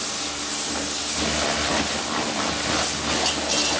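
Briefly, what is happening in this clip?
Kärcher electric pressure washer running: the loud, steady hiss of the water jet blasting a garden chair and the patio slabs, over the steady hum of the machine's motor and pump.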